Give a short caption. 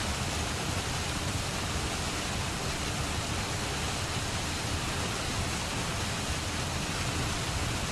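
Steady, even rushing noise spread across all pitches.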